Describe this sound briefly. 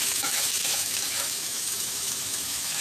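Snails, just added to a hot oiled frying pan with lemongrass and garlic, sizzle steadily as they are stir-fried. Chopsticks and shells make many small clicks against the pan.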